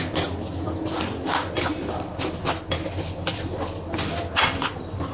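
Plastic spatula stirring a wet mix of mashed tofu, egg and cauliflower in a glass bowl: soft squelching with irregular small clicks and taps against the glass. A louder knock comes near the end.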